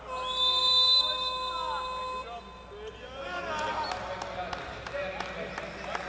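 A referee's whistle blown in one long, steady blast starting about half a second in and lasting about two seconds, over shouting voices in the hall.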